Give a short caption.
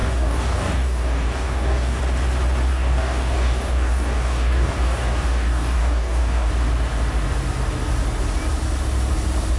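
The Dodge Power Wagon's 360 cubic-inch V8 idling steadily as it warms up on gasoline, heard from inside the cab as a loud, deep, steady rumble.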